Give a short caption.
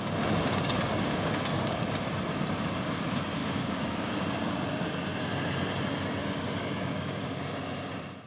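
Yanmar YH 850 rice combine harvester running steadily under load, its diesel engine and threshing machinery making one dense, continuous mechanical noise.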